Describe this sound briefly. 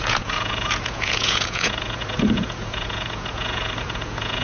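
Pomelo peel and thick white pith being torn apart by hand, with scattered tearing, crackling and small sharp snaps.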